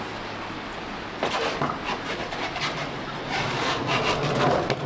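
Skateboard wheels rolling and scraping on concrete, then several sharp clacks of the wooden deck knocking near the end.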